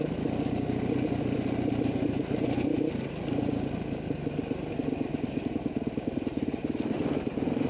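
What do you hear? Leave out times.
Dirt bike engine running under changing throttle while riding a rocky trail, heard from the rider's helmet.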